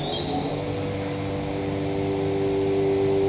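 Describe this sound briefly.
Haas TM-1P CNC mill spindle spinning up.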